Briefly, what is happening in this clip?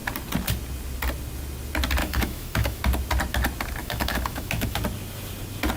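Typing on a computer keyboard: rapid, irregular key clicks in quick runs with short pauses between them.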